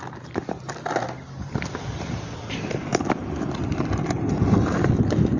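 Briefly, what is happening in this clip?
Skateboard wheels rolling over rough asphalt pavement with the rider sitting on the board, a rumble that grows steadily louder as it picks up speed, with a few sharp clicks and knocks along the way.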